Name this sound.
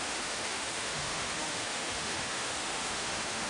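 static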